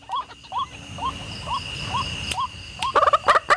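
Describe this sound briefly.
White-breasted waterhen calls.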